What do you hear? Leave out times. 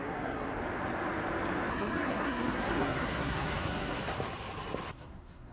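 A taxi drives up to the kerb.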